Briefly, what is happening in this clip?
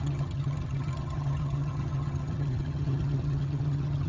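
1938 Co-op No. 3 tractor's engine running steadily at low speed as the tractor is driven off the trailer ramps and across the grass.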